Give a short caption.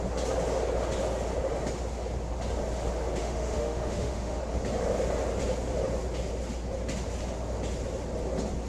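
Train running on the rails.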